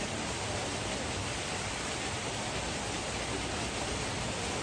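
A steady, even rushing noise with no distinct splashes or calls.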